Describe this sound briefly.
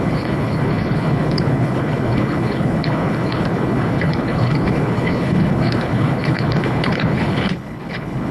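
Scattered light metal clicks and knocks of a car jack and a wooden board being set in place under a truck's hitch, over a steady background hiss.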